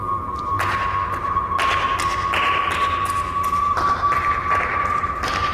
Neuss, Deutschland - museums island hombroich, tilapia sculpture
Inside the sculpture building named Tilapia by Katsuhito Nishikawa at museums island Hombroich. The sounds of claps and voices resonating in the concav ceiling reflecting concrete and metal structure.
soundmap d - social ambiences, topographic field recordings and art spaces